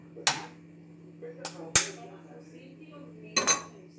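About five sharp taps and clinks of a metal spoon and eggshell against a nonstick frying pan, the loudest about two seconds in and a quick pair near the end, over a steady low hum.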